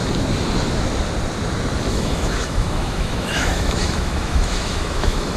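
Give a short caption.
Sea surf washing against a rocky breakwater, with wind buffeting the microphone.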